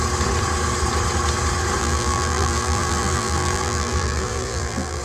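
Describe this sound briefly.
Electric mixer running steadily at a medium speed, beating butter and sugar.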